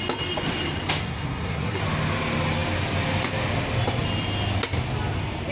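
Butcher's cleaver chopping beef on a wooden log chopping block: several sharp knocks at irregular spacing, over a steady low motor hum.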